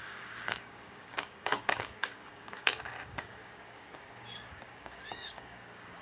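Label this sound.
kitten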